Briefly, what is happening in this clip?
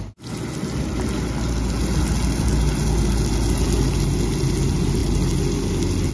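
Onions and tomatoes frying in oil in a pot on a portable butane camp stove.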